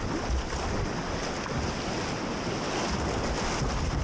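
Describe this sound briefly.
Whitewater rapids rushing and splashing around a kayak, with heavy low wind and water rumble on the camera microphone.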